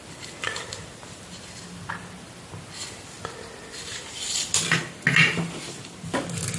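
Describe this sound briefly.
Light handling noises of thin insulated wires being twisted together by hand.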